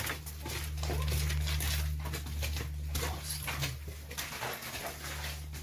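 Footsteps on the dirt-and-gravel floor of a narrow stone passage, irregular soft steps over a steady low rumble that swells for a couple of seconds near the start.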